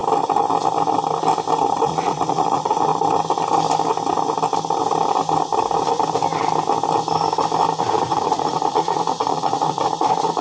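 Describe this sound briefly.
Crompton Greaves drip coffee maker percolating.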